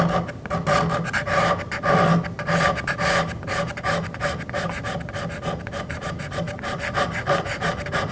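Steel card scraper held nearly flat and paring the end grain of a hardwood block: a quick run of short, faint scraping strokes, back and forth across the end.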